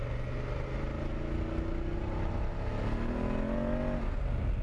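BMW F850GS Adventure's parallel-twin engine pulling hard under throttle on a loose dirt road, its note rising for about two seconds and then falling away just after four seconds in. There is a steady rush of road and wind noise throughout, on a surface where the rear tyre slips and spins under throttle.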